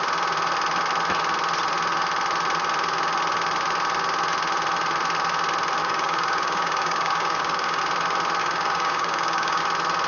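8mm film projector running: a steady mechanical whir with a strong mid-pitched hum and hiss, unchanging throughout.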